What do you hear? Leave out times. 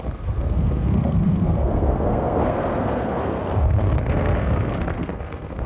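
Wind buffeting the microphone of a moving scooter, over the scooter's running engine and road noise.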